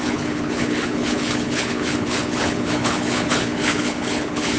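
Paintbrush scrubbing chalk-type paint into upholstery fabric, faint quick strokes about three a second.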